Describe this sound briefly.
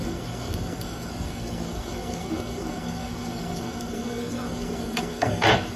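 Kitchen utensils knocking on a countertop and wooden cutting board.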